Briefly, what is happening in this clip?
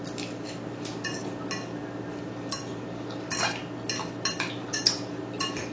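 Metal fork clinking and scraping in a bowl of tossed salad as she picks up forkfuls.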